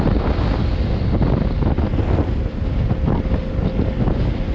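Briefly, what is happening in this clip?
Heavy wind buffeting on a helmet-mounted action camera's microphone while riding a motorcycle at speed, with the engine running underneath.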